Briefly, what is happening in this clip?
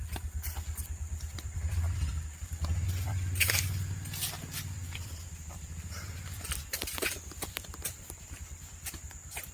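Footsteps crunching through dry leaf litter on a woodland path.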